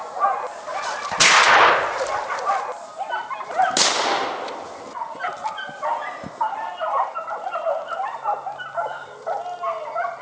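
Two .410 shotgun shots, about a second and a half and three and a half seconds in, each with a long echoing tail, over hunting hounds yelping and baying throughout.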